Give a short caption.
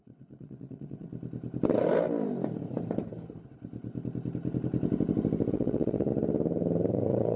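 Kawasaki Z650 parallel-twin engine through a Lextek GP1 aftermarket silencer, revved from idle.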